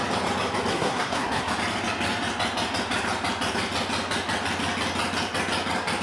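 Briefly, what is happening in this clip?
Harley-Davidson Iron 883's air-cooled 883 cc V-twin, with aftermarket Vance & Hines pipes, starting.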